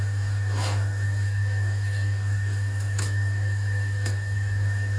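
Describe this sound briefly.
A steady low electrical hum, with scattered light clicks and taps of tweezers and small metal parts on a workbench.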